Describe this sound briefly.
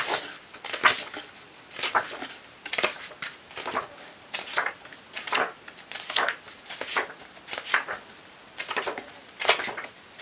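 Thick glossy pages of a large hardcover photo book being flipped one after another.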